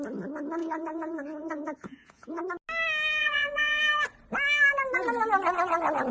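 Domestic cats meowing: a long, steady meow, a short one, then two loud, drawn-out yowls, the last one sliding down in pitch.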